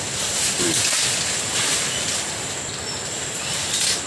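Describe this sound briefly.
Dry banana leaves and undergrowth rustling and crackling as someone pushes through them. Three sharp snaps stand out.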